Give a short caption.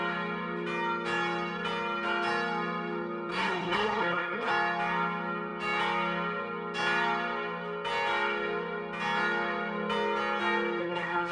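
Swinging church bells of the Lutherkirche ringing up into a full peal.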